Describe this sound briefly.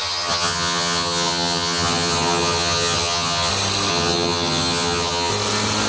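Large electric angle grinder with a sanding pad running against hardwood, its motor whine wavering in pitch as the pad is pressed into the wood.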